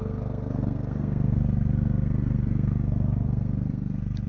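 Four-stroke petrol generator with a Honda 200 engine running steadily, a low, evenly pulsing engine hum.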